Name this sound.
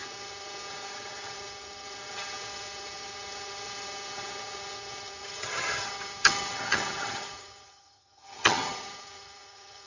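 electrical hum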